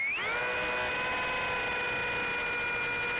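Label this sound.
RC helicopter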